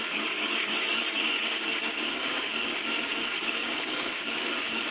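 Electric mixer grinder running steadily, its steel jar grinding soaked urad dal with a little water into a thick batter.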